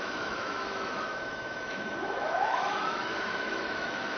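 Steady machine hum with a high whine; about two seconds in, a motor speeds up, its pitch rising over about a second until it merges with the whine.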